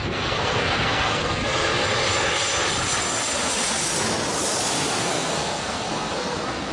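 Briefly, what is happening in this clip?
Boeing 737-700 with CFM56-7B turbofan engines passing low overhead on landing approach.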